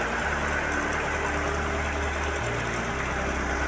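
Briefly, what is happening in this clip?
Truck crane's engine idling steadily with a deep, even hum.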